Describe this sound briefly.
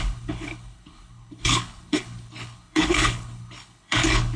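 Metal spoon clinking and scraping against a stainless steel skillet and measuring cup while stirring cooked lentils with cheese sauce, in short, irregular strokes with brief pauses.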